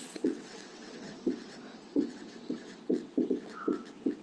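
Marker pen writing on a whiteboard: a run of about a dozen short, irregular strokes and taps as a word is written.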